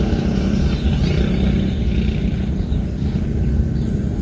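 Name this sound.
background rumble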